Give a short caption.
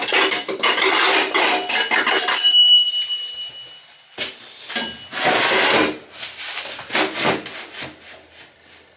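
Hand sanding with a sheet of sandpaper.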